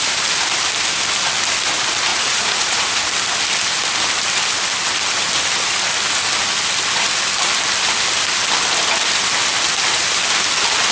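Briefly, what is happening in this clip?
Soft rain falling steadily, an even hiss of many drops with scattered sharper individual drop hits.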